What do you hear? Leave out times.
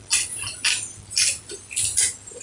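People slurping and chewing egg chow mein noodles in quick, irregular slurps and smacks.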